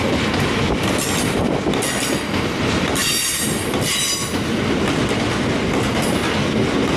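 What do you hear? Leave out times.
A train running past on the rails.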